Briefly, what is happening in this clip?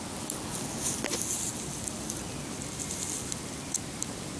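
About seven short, sharp snaps scattered irregularly.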